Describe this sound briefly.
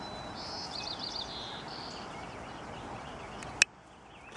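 Outdoor pasture ambience.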